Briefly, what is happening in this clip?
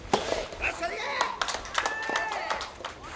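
Soft tennis rally: sharp knocks of the soft rubber ball off racket strings and the court at irregular intervals.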